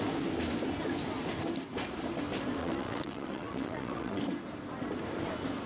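Express train coaches running at speed, heard from an open window alongside the coach: a steady rumble of steel wheels on rails, with a few sharp clacks as the wheels cross rail joints.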